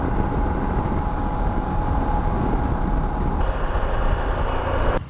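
Harley-Davidson Pan America's 1250 cc V-twin at highway speed, buried under heavy wind rush on the bike-mounted camera's microphone, with a steady hum running through it. The sound shifts about three and a half seconds in and cuts off abruptly near the end.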